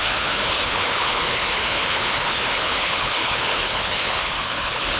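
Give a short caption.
A jet of water from a hose spray wand hitting foam-covered rubber RC truck tires and the concrete beneath them, a steady loud hiss and splatter.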